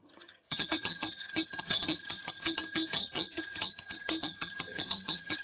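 Homemade theft alarm going off: a nut and bolt, swung on a rubber band by a small DC motor, beats rapidly against a bicycle bell dome. It makes a loud, continuous rattling ring that starts suddenly about a second in, once the clothes-peg switch completes the circuit.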